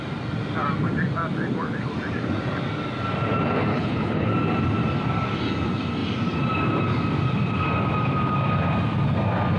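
Airbus A321 jet airliner climbing out after takeoff: a steady engine rumble that grows louder, with a thin whine that slowly falls in pitch.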